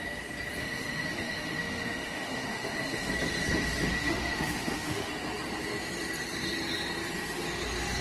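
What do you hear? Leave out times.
Metro-North M7A electric multiple-unit train pulling out and passing close by.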